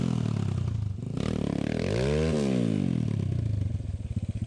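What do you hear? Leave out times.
Motorcycle engine revving up and dropping back several times over a fast, even firing beat.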